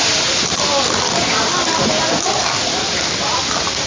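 Small cooked crabs being chewed shell and all, with a few sharp crunches, over faint background chatter.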